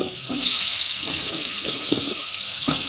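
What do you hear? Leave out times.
Hot oil in a kadai sizzling as raw potato chunks are dropped in one by one.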